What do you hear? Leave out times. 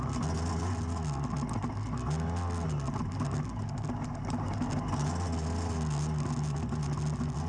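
Enduro dirt bike's engine pulling hard over rough ground, its pitch rising and falling again and again as the throttle is worked and gears change, heard close up from the handlebars.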